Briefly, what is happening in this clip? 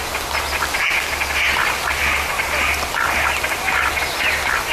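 Swans calling: a string of many short, nasal calls, one after another, over a low steady hum.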